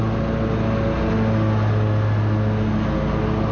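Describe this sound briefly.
Scag Tiger Cat zero-turn mower running at a steady engine speed while cutting grass with its 61-inch deck: a constant, unchanging engine drone with the whir of the deck blades.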